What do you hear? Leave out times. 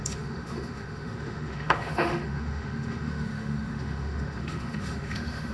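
Eating sounds: a low, muffled chewing rumble.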